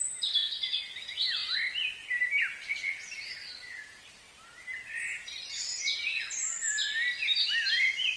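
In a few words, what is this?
birds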